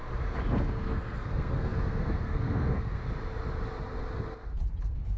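Wind buffeting the microphone with a steady hum under it. About four and a half seconds in it cuts to the low rumble of the Mazda Bongo van's cabin with the engine running.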